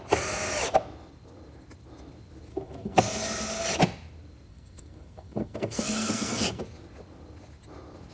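Powered screwdriver driving screws into a printer's sheet-metal cover: three short runs of the motor, each under a second and about two and a half seconds apart.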